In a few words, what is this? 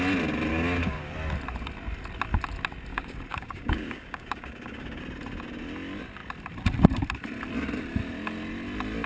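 motorcycle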